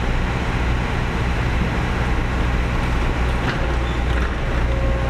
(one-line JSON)
{"title": "berlin: friedelstraße - the city, the country & me: sewer works", "date": "2013-08-20 16:29:00", "description": "two excavators in action\nthe city, the country & me: august 20, 2013", "latitude": "52.49", "longitude": "13.43", "altitude": "46", "timezone": "Europe/Berlin"}